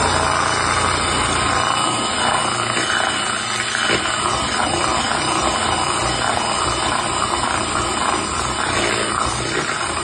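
Electric hand mixer with twin wire beaters running steadily in a plastic bowl, beating melted chocolate into whipped eggs and sugar.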